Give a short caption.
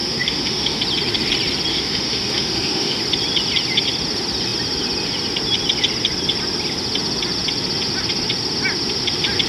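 Steady, high-pitched insect chorus over a low background hum.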